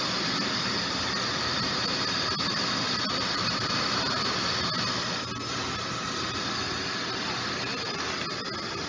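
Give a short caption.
Iris Ohyama IC-C102 cyclone canister vacuum cleaner running steadily, its nozzle being pushed across a hard floor.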